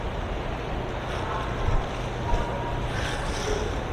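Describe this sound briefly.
Indoor room tone: a steady low hum and hiss, broken by a handful of short, dull low thumps, with faint voices far off.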